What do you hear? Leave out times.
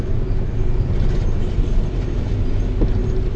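A heavy vehicle's engine running steadily while driving, with road rumble.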